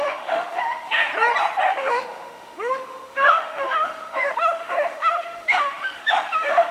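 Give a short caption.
A pack of beagles baying together on a running rabbit, several dogs' drawn-out bawls overlapping one after another with hardly a break: the hounds are on a hot trail, pushing the rabbit.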